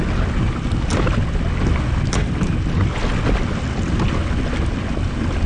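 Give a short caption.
Wind buffeting the microphone and water against a jet ski's hull as it moves at trolling speed, with a low rumble underneath.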